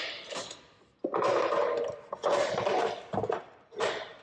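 Handling noise from a Milwaukee M18 metal-cutting circular saw that is switched off. It is gripped and tilted up on a metal workbench, and its housing scrapes, knocks and rattles against the bench and loose metal chips in several irregular bursts.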